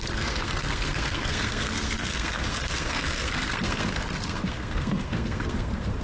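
Footsteps crunching on a gravel path, with a few duller footfalls on the planks of a wooden footbridge starting about three and a half seconds in.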